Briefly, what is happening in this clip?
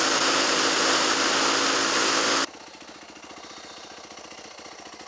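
Yamaha WR450F single-cylinder four-stroke engine running at highway cruising speed, with wind rushing over the helmet-mounted microphone.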